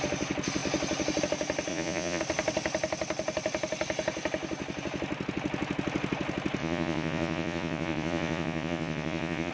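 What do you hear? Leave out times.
Engine-driven homemade table circular saw running steadily while its blade cuts coconut wood.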